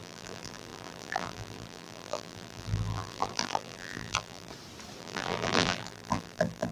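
Scattered light taps and clicks from hands handling plastic fittings and mesh inside a blue plastic barrel. There is a short stretch of rustling about five seconds in and a sharp click near the end.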